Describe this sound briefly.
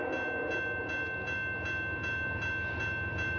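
Freight train horn sounding a long blast as the lead GE ES44AC locomotive approaches.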